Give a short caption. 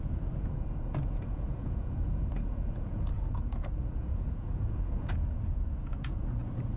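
Steady low rumble inside the car of a 287-series electric express train, with several sharp clicks and knocks as a plastic seatback tray table is unlatched and folded down.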